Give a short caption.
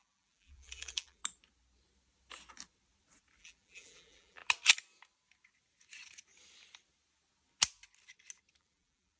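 A hard plastic pistol case being opened and a polymer-frame pistol handled: a string of sharp plastic and metal clicks and snaps.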